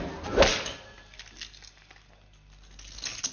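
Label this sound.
swat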